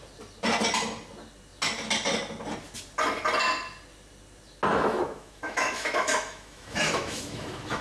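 Kitchen dishes and utensils clattering in about seven bursts of knocks, some with a short metallic ring, as things are handled and set down.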